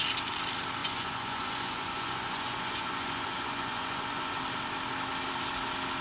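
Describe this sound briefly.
Mercedes-Benz M111 inline-four engine idling steadily under the open hood.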